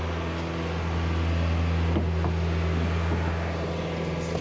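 Kia car engine running at a steady, raised speed of about 2,500 RPM, its hum unchanging, while the flush's rinse oil circulates through the engine. The sound cuts off abruptly near the end.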